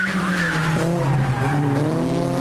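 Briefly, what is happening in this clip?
Race car engines revving hard, their pitch climbing and dropping through gear changes as the cars race past, with tyre squeal as they slide.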